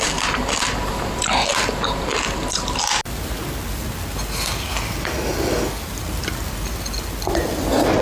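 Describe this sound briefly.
Close-up chewing of a mouthful of sesame seeds with passionfruit pulp: rapid, crisp little crunches and clicks.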